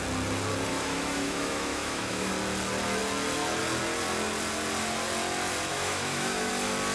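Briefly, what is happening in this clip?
LS3 6.2-litre V8 crate engine making a dyno pull on 87-octane pump gas, its revs climbing steadily from about 3,000 to about 6,400 rpm.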